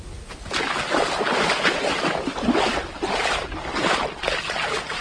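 Small waves washing up onto the sand, with foam fizzing and crackling as the water spreads and drains back. It starts about half a second in.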